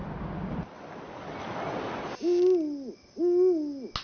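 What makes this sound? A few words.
owl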